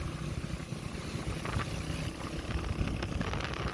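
A car driving along: steady engine and road noise.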